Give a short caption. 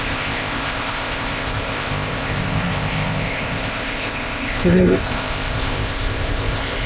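Steady electrical mains hum on the audio line, a stack of constant low tones.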